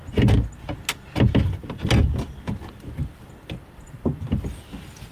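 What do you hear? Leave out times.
Scattered, irregular clicks and knocks of hand and socket-wrench work inside a car's front door cavity, as a 10 mm nut is taken off a metal bracket and wiring is handled.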